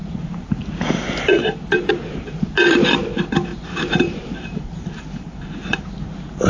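A new thermos being handled: scattered clicks and knocks of its parts and mesh tea strainer, with a few louder ringing clinks about two and a half seconds in.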